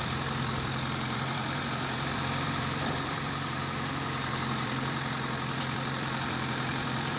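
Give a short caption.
Case 770EX backhoe loader's diesel engine running steadily while the backhoe digs soil, with a few short knocks.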